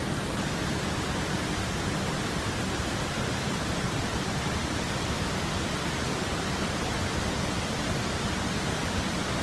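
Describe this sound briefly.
Steady rush of the Iguazú Falls, a dense, even noise of massive falling water with no pitch.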